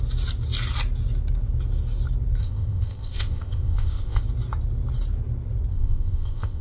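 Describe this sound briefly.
Scissors snipping paper in short, irregular cuts, with paper being handled and rustled between the snips, over a steady low hum.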